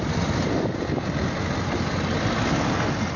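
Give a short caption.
Heavy diesel engine of earthmoving machinery running steadily.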